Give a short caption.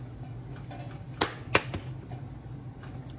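Sharp clicks from a cinnamon container being handled as cinnamon is shaken into a pot of oatmeal.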